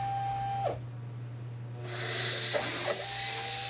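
X2 mini mill's spindle motor, under CNC program control, running with a steady whine that falls away and stops about a second in. It starts again near two seconds and spins back up, its whine rising slowly in pitch, over a steady low machine hum.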